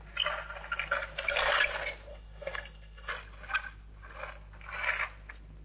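A hospital stretcher trolley with an IV stand being wheeled in, rattling and scraping in irregular bursts, loudest about one and a half seconds in, dying away about five and a half seconds in.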